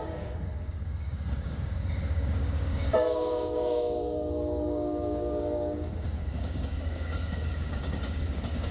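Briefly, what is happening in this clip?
Amtrak locomotive horn sounding five chord blasts in a long, short, long, short, long pattern over the low rumble of the train. After the last blast the train's running noise, with wheels clattering on the rails, grows steadily louder.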